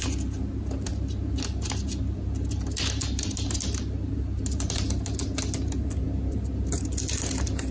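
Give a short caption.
A budgie scrabbling and pecking at a sheet of newspaper.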